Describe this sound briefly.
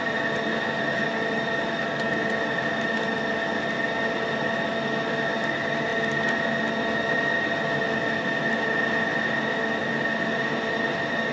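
Idle CNC lathe with its spindle stopped, running a steady hum with a high whine. A few faint keypad clicks stand out over it.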